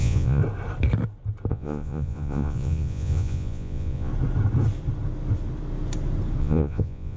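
Low, uneven rumble over a steady electrical hum from the printer, with a few sharp clicks about a second in and again near the end.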